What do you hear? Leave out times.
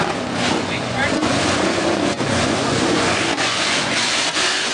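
Dirt bike engines revving up and down, mixed with the voices of a crowd of spectators.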